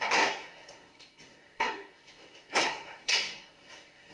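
Four sharp knocks and clanks of metal parts being handled as the mower blade is fitted to the deck, the first and last loudest.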